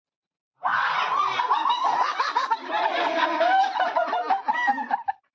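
Several people laughing and giggling together, overlapping, starting about half a second in and breaking off shortly before the end.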